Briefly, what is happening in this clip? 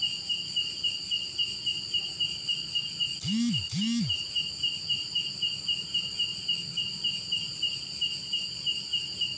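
Insects chirping.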